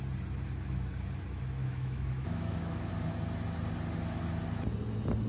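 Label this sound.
outboard motor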